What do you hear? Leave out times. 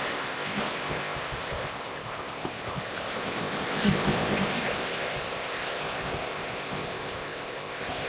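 Small waves breaking and washing up a sandy beach.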